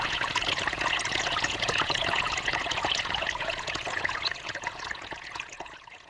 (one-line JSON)
{"title": "Lithuania, Utena, on the first ice", "date": "2012-01-17 15:25:00", "description": "contact microphone on the first ice in the rivers turn", "latitude": "55.50", "longitude": "25.54", "altitude": "136", "timezone": "Europe/Vilnius"}